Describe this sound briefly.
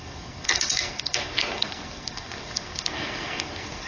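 Hand ratchet clicking in four short runs.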